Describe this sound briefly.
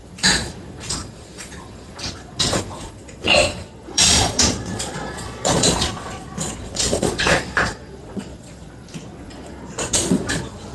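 Forks and spoons clinking and scraping against plates at an irregular pace as noodles are eaten.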